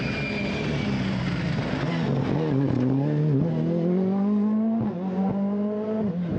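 Ford Fiesta rally car's turbocharged four-cylinder engine passing at close range. Its pitch drops and climbs as it brakes and changes gear through the bend, then rises through the gears as it pulls away, with quick rev jumps between shifts.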